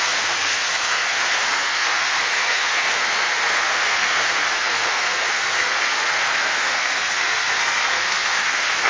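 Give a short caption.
Sustained applause from a large seated audience: dense, even clapping holding at a steady level.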